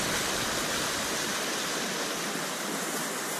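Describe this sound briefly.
River rapids rushing past a kayak, a steady loud rush of whitewater.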